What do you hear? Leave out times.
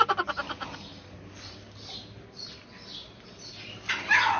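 Siberian husky vocalizing.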